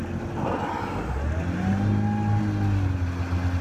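Motorboat engine running with a steady low hum; its note picks up about a second in and then eases back.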